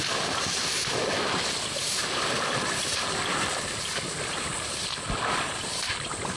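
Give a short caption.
Footsteps pushing through tall grass on marshy ground: a rustling swish of stems that swells and fades with each stride.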